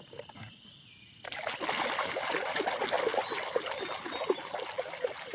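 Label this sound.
water splashing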